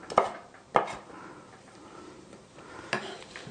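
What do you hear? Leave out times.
Chef's knife chopping across strips of red chili pepper on a wooden cutting board.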